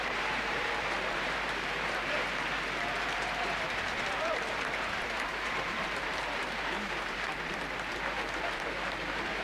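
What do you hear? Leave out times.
A concert audience applauding steadily, with voices in the crowd.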